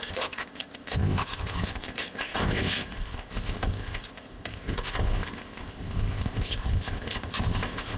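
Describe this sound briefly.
Small birds, a Eurasian bullfinch among them, feeding on a wooden feeder ledge: scattered light taps and clicks of pecking and seed-cracking, over a steady low rumble.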